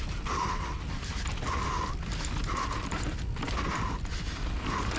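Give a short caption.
Mountain bike clattering and rattling over a rough, rutted trail, with steady rumbling wind on the microphone.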